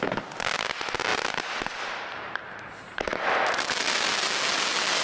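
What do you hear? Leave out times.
Weco 'Fata Morgana' consumer firework going off.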